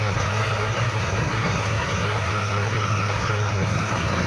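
Balkar B525 combine harvester mounted on a Mahindra Arjun Novo 605 DI tractor, harvesting paddy: its diesel engine runs at a steady drone, with a steady high whine over it.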